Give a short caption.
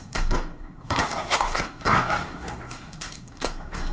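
A hockey card mega box and its foil card packs being opened by hand: irregular crinkling and tearing of wrapper and cardboard, with a few sharp clicks.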